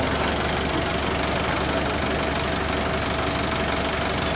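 A vehicle engine running steadily, an even rumbling noise with a constant hum through it.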